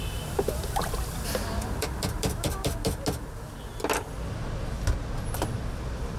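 Sharp clacks of utensils being worked: a few single knocks, then a quick run of about eight clacks in under two seconds, then two or three more single knocks. A steady low rumble of street traffic lies under them.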